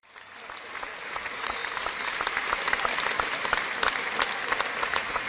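Crowd applause, many hands clapping, fading in about a quarter second in and building to a steady level.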